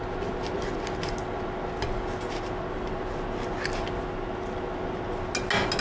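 Knife cutting through a freshly cooked kulcha on a plate: faint scattered clicks and taps, then a cluster of sharp clicks of metal on the plate about five and a half seconds in.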